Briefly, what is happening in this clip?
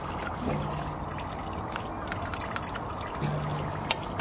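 Coolant trickling steadily out of a Kubota Bulltra B1-14 garden tractor's cooling system as it is drained, with its radiator filler cap off.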